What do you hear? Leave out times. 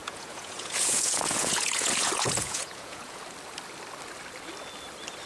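Steady rush of flowing current where a lake drains out.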